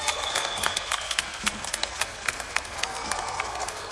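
A large arena crowd applauding, with many sharp individual claps standing out from the steady wash of clapping.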